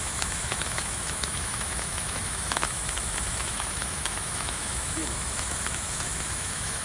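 Steady rain falling, with scattered sharp drop ticks close by and a low rumble underneath.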